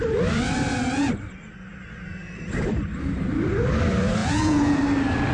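Five-inch FPV freestyle quadcopter's brushless motors and propellers, heard from the drone's onboard camera: a whine that rises and falls with the throttle. It is loud for the first second and a half, drops off, punches briefly near three seconds, then builds again and holds high through the second half.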